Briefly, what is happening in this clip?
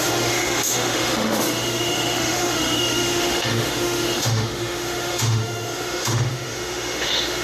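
Hydraulic forging press running with a steady pump hum and whine while it squeezes hot steel.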